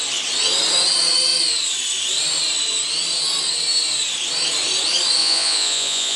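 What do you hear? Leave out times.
San Huan SH5W toy quadcopter flying.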